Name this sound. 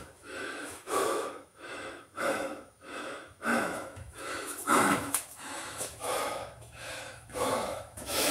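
breathing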